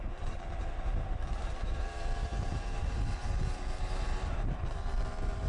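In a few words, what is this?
motorcycle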